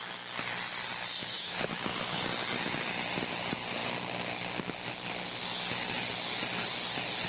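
Homemade corona motor running on high voltage: a loud, steady hiss of corona discharge with a low hum beneath it, and a few sharp cracks between about one and a half and four and a half seconds in.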